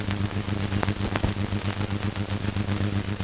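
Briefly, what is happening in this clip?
Steady hiss and low mains-like hum of an old newsreel film soundtrack, with scattered clicks and crackles; no other sound stands out.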